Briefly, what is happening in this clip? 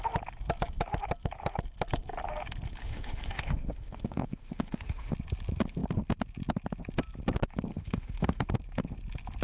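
Underwater sound picked up by a camera held below the surface over a coral reef: a steady low rush of moving water, peppered with many sharp crackling clicks.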